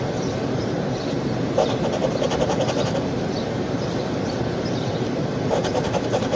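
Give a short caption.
A coin scraping the silver coating off a scratch-off lottery ticket, in several short bouts of rapid scratching strokes, over a steady low rumble.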